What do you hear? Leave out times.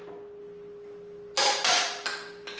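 A run of sharp, ringing knocks from hand-tool work on a pine 2x4 sawhorse crosspiece.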